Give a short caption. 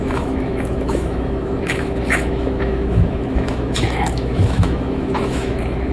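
A person chewing a mouthful of shrimp fried rice with the mouth closed: soft, irregular mouth clicks and smacks scattered throughout, over a faint steady hum.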